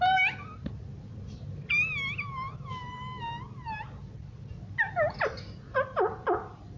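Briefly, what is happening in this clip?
Rose-ringed parakeet (Indian ringneck) calling.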